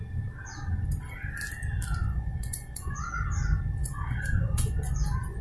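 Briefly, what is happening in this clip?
Small sharp clicks from a bicycle rear derailleur being turned and worked in the hands.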